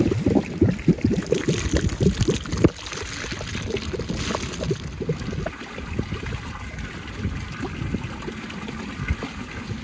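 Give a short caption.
Water splashing and sloshing in a broad metal tray as strawberries are washed by hand, over a steady trickle of water.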